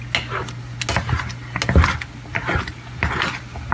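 Wooden spatula scraping and knocking against the bottom of a pan while stirring thick chili sauce, lifting the browned bits stuck to the bottom, in irregular scrapes and clicks. A steady low hum runs underneath.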